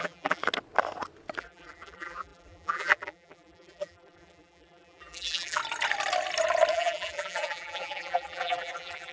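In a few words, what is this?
pouring liquid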